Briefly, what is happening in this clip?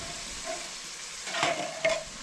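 Food sizzling and frying in a steel pot on a gas stove, with occasional clinks and knocks of a spoon and other kitchen utensils.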